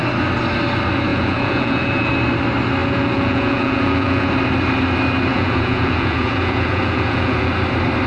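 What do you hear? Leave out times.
Large hydraulic crawler excavator working: its diesel engine runs steadily under load, with a whine from the hydraulics that wavers in pitch as the machine digs, swings and loads a dump truck.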